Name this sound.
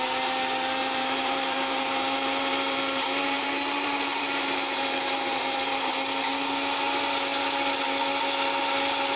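spice grinder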